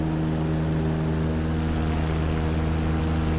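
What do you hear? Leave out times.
Electric paramotor's motor and propeller running steadily in flight: a constant hum made of several steady tones.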